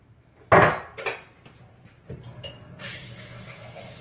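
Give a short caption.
Kitchen dishes and glassware knocking and clinking a few times, one knock sharply louder.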